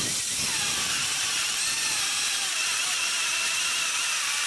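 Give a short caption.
Skil worm-drive electric saw driving a Prazi Beam Cutter chain bar, cutting lengthwise through a log at a steady pace. It makes a loud, high whine that wavers as the load changes.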